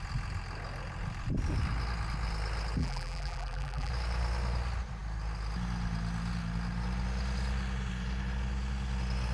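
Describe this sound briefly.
A diesel engine runs steadily with a deep rumble, its pitch shifting slightly a few times.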